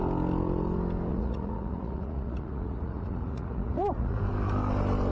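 Road traffic heard while cycling, with wind rumbling on the microphone. The engines of passing motorcycles hum steadily, and there is one short high chirp about four seconds in.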